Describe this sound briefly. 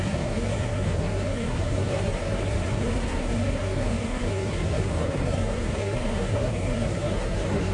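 Claas Lexion combine harvester running steadily at harvesting speed, its engine and threshing machinery giving a constant low hum with a steady whine.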